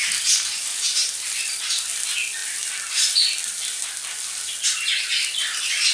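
Slotted wooden spatula stirring and scraping boiled potato chunks in a nonstick frying pan, over a steady sizzle of hot oil, with irregular scrapes throughout.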